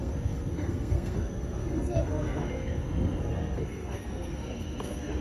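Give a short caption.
Steady low rumble of a moving escalator with indistinct chatter of voices around it.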